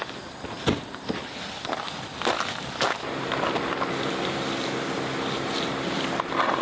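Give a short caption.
Insects singing on one steady high note, with a few sharp knocks and clicks as things are handled on a table.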